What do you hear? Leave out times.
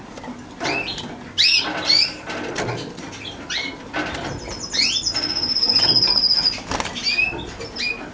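Male mosaic canary singing.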